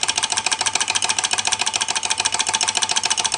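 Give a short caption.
Small flame-heated Stirling beam engine running fast: a steady, rapid mechanical clatter from its beam linkage, connecting rods and flywheels.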